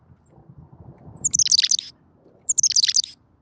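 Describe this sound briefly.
Carolina chickadee calling.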